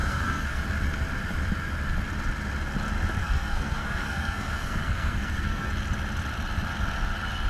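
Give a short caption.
Small 50 cc two-stroke moped engines running steadily at an even cruising pitch while riding, over a constant hiss and a strong low rumble.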